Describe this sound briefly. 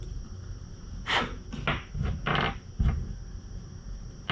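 Small fishing jigs, line and tools being handled on a wooden workbench: an uneven run of short clicks, taps and rustles, some in quick clusters.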